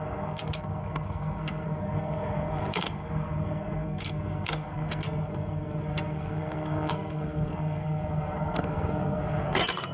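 Sharp plastic clicks and snaps from a toy engine shed's spring-loaded doors, pressed shut and popping open. There are about eight separate clicks, with the loudest, a quick rattle of several, about nine and a half seconds in. A steady hum with a few held tones runs underneath.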